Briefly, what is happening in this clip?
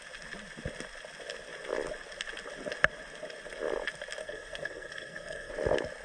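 Muffled underwater sound heard through a camera's waterproof housing on a night spearfishing dive.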